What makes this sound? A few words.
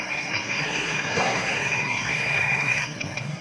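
pulsing sound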